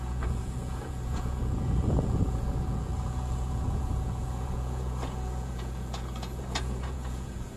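JCB 3DX backhoe loader's diesel engine running steadily under digging load as the backhoe scoops and lifts a bucket of soil, swelling louder about two seconds in. A few short sharp clicks or knocks come later on.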